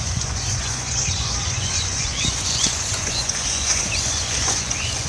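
Pigs rooting and feeding through a pile of plastic litter and dry leaves, with rustling and scattered small knocks. Behind it runs a steady high hiss with many short high chirps.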